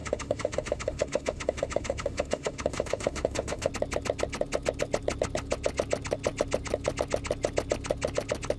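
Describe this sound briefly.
A small machine running: rapid, evenly spaced clicking over a steady hum.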